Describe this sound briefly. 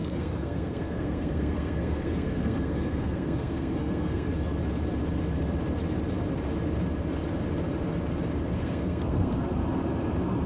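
Steady rumble and running noise of a passenger train travelling at speed, heard from inside the carriage.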